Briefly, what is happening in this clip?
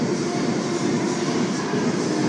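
Steady din of a busy public ice rink: many voices chattering, mixed with the hiss and scrape of skate blades on the ice.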